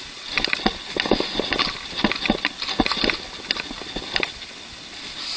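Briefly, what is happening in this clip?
Mountain bike rattling and knocking over bumps on a dirt trail.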